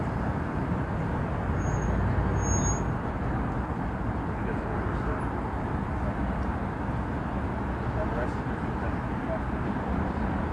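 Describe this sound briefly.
Steady low rumble of vehicle engines and traffic, with faint low voices underneath.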